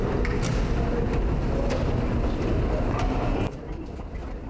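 Subway station walkway ambience: footsteps on a hard floor ticking every half second or so over a steady crowd hum. About three and a half seconds in, the sound drops suddenly to a quieter, muffled rumble where the footage is fast-forwarded on the escalator.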